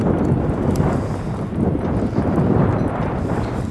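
Wind buffeting the microphone: a loud, irregular low rumble that eases off near the end.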